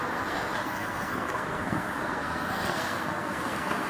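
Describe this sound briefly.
Steady wind noise buffeting the microphone, over small waves lapping in shallow seawater.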